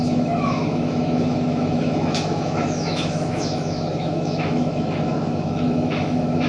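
Small birds chirping now and then, short calls that sweep downward in pitch, over a steady low hum.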